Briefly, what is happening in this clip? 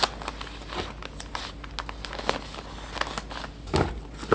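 Parchment paper crinkling and rustling in repeated bursts as a sponge cake is rolled up in it and wrapped.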